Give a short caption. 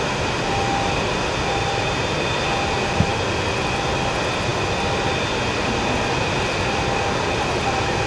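Steady machinery drone with high whining tones, from a berthed warship and the dockside.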